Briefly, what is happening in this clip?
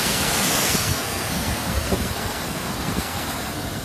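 Ocean surf breaking and washing on a sandy beach, with wind buffeting the microphone as a low rumble.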